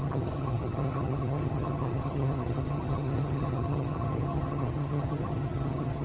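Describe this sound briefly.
Seibu 2000 series electric train running: a steady rumble of wheels on rails with a few clicks of rail joints.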